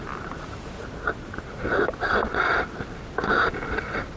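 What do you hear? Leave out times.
Handling noise and footsteps on bare rock: a few sharp clicks.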